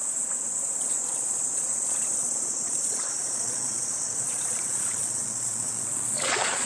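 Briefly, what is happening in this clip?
Small lake waves lapping on a pebble shore, with a few louder splashes as wavelets break over the stones.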